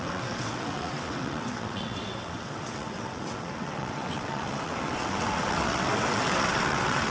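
Street traffic noise: a steady wash of passing motor vehicles, swelling louder near the end.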